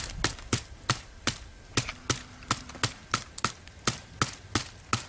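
Knife blade chopping into a green, freshly cut branch, trimming off its side shoots: a steady series of sharp knocks, about three a second.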